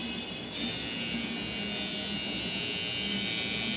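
Small battery-powered grooming trimmer with a beard-trimmer head, switched on about half a second in and then running with a steady buzz.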